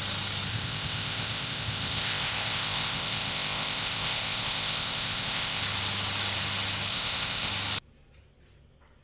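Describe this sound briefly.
Mutton steak slices sizzling in foaming melted butter in a frying pan.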